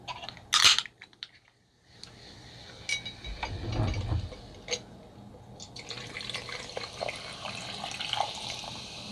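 A Sprite can cracked open with a sharp pop about half a second in, followed by a few light clinks. From about five and a half seconds in, the soda is poured over ice in a glass mug and fizzes with a steady hiss.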